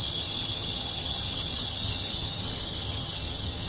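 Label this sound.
insects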